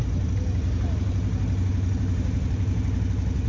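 ATV engine idling steadily, loud and low-pitched.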